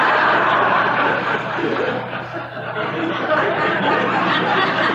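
Audience laughing, loudest at first and slowly dying away.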